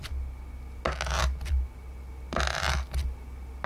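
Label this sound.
slime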